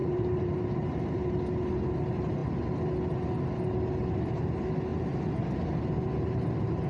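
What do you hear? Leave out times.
Car driving along a highway, heard from inside the cabin: steady engine and tyre-on-asphalt rumble, with a hum that slowly rises in pitch.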